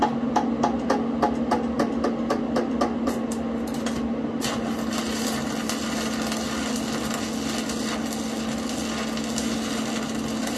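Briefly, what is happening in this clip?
Stick welder in use: a steady hum with scattered clicks and taps.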